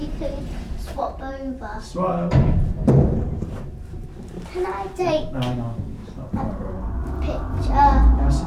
Brussels, Museum of fine arts
Brussels, the elevator at the museum of fine arts.
Bruxelles, l'ascenseur du musée des Beaux-Arts.